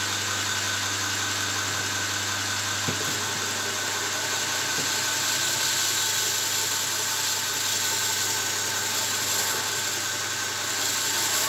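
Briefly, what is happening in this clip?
Electric belt grinder running steadily, its motor humming, with the hiss of forged steel being ground against the abrasive belt.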